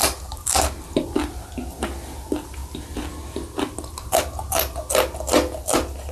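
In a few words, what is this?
chewing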